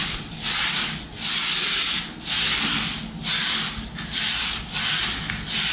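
Bristles of a 1-inch square polyester paintbrush (Zibra PB100LZS) brushing paint onto a ceiling: about eight back-and-forth rubbing strokes, each about half a second long.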